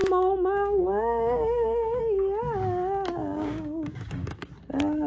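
A woman humming a slow, wordless tune: one long drawn-out phrase lasting about four seconds, then a shorter phrase near the end, with a few sharp clicks among it.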